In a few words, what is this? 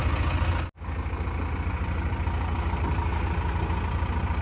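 backhoe engine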